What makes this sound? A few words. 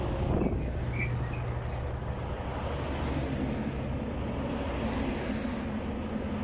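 road traffic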